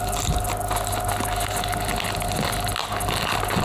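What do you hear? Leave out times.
A parcel's packaging handled and pulled open by hand: irregular crunching and crackling.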